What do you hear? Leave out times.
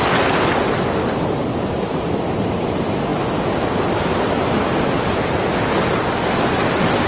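Small ocean waves breaking and washing up a sandy beach: a steady surf that swells and ebbs.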